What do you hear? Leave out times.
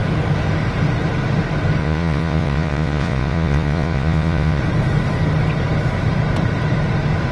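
Automatic car wash machinery running with a steady whir and hum, heard from inside the car's cabin.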